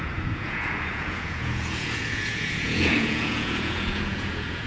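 Heavy truck's diesel engine idling steadily, with a brief louder swell about three seconds in.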